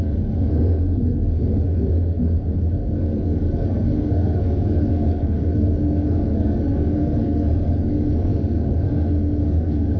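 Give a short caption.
Cab-ride rumble of a train hauled by an NSB EL18 electric locomotive running steadily on the track.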